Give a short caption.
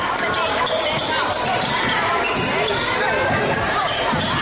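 Crowd voices in a gymnasium during a basketball game, many people talking and calling out at once, with a basketball bouncing on the hardwood court.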